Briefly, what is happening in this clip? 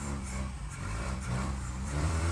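Lifted first-generation Toyota pickup's engine revving up and down again and again under load on a steep wet rock ledge, its 35-inch all-terrain tyres scrabbling without getting traction.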